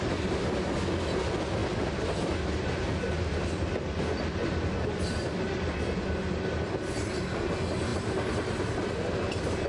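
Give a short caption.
Freight train of grain hopper cars rolling past: steady wheel-on-rail noise with clickety-clack and some wheel squeal.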